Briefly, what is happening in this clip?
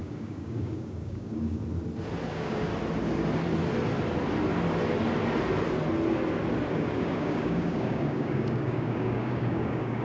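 A pack of dirt late model race cars with V8 engines running at racing speed around a dirt oval.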